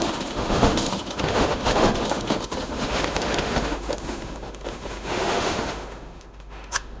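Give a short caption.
Lump charcoal pouring from a paper bag into a ceramic kamado firebox, the pieces clattering and clinking onto the grate and against each other.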